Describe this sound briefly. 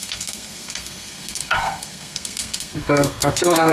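Hot oil in a nonstick pan crackling with scattered pops as spices temper.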